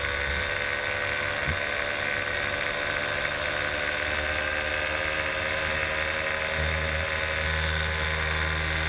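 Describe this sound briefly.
Paramotor engine running at a steady cruise in flight, an even drone with a high whine above it, with wind buffeting the microphone in low gusts that come and go.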